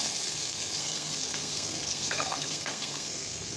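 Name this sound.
frying onions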